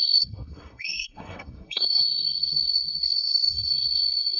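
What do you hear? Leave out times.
Shepherd's whistle commands to a working sheepdog.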